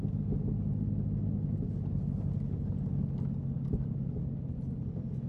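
Car running at low speed, heard from inside the cabin as a steady low hum. A single short click comes about four seconds in.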